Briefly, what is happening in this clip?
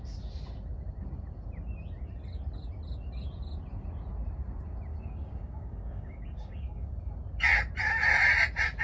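Jungle fowl cackling.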